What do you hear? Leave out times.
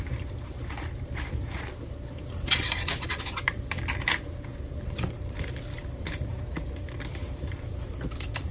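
Plastic LEGO parts of a LEGO vacuum engine clicking, scraping and rattling irregularly, with a few louder scrapes, over a steady low hum.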